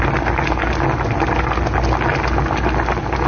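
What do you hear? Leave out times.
Shrimp and vegetable soup boiling hard in a pot: a steady bubbling with many small pops and crackles.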